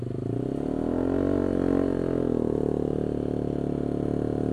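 Honda CB150R motorcycle's single-cylinder engine pulling away: the revs rise over the first two seconds, dip briefly, then hold steady as the bike cruises.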